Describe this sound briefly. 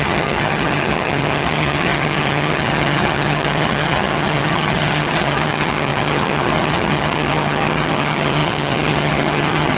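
Steady jet noise from an Airbus A350-900's Rolls-Royce Trent XWB turbofan engines as the airliner turns onto the runway and lines up for takeoff.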